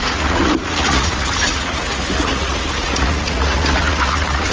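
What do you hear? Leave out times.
Seaside wind rumbling steadily on the microphone over the hiss and wash of the sea, with a few small knocks.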